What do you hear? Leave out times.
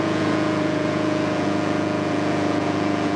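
Motorboat engine running steadily at towing speed, a constant hum of several tones whose pitch drifts slightly, over the rush of water from the wake.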